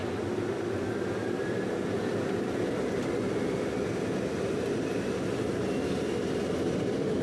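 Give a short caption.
Boeing 767-300 jet engines, heard from the cabin over the wing, spooling up to takeoff power.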